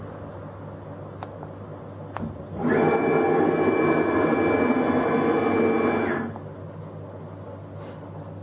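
SM6090 CNC router's Y axis jogging at speed from the handheld controller: a steady motor whine with fixed tones starts about two and a half seconds in and stops abruptly about three and a half seconds later. A couple of sharp clicks come before it, over a low steady hum.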